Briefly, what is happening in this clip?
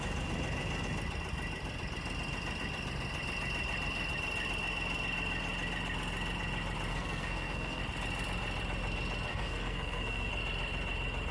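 Diesel engine of a 1999 Sterling A9522 flatbed truck idling steadily, with a thin steady high whine over the low rumble.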